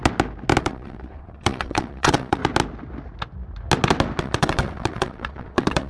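Fireworks display: sharp bangs of aerial shells bursting in quick clusters, with short lulls, then a dense rapid run of bangs from about four seconds in.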